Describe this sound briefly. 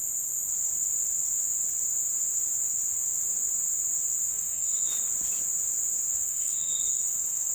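Steady, shrill chorus of insects in the riverside woods.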